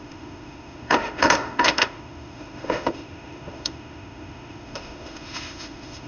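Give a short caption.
A few sharp clicks and knocks over quiet room tone.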